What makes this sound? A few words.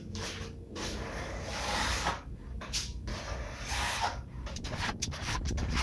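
glue spreader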